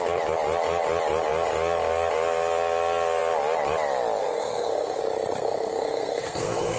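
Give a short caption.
Two-stroke chainsaw running at high revs while cutting into the trunk of a large standing tree; its pitch wavers up and down as the chain bites and frees in the wood.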